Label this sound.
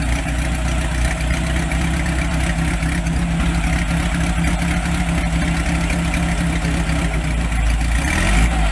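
motorcycle engine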